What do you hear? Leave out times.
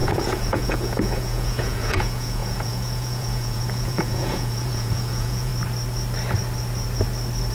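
Computer mouse clicks, scattered and sharp.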